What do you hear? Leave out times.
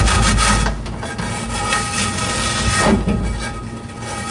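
Coarse salt scrubbed around a cast iron skillet with a green scouring pad: fast, continuous scraping strokes.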